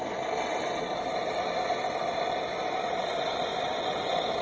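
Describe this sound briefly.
Handheld Rothenberger Multigas 300 gas blowtorch burning with a steady roar, its flame played into a cylinder bore of a seized engine block.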